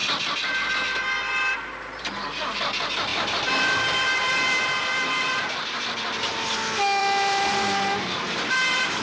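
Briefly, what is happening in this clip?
Film soundtrack of a road crash: a car running at speed.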